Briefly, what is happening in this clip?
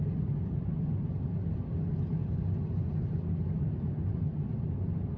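Steady low rumble of airliner cabin noise on an Airbus A350-900, from engine and airflow noise.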